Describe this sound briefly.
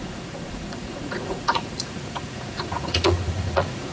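Scattered light clicks and taps as the last Allen bolt of the windscreen is fitted.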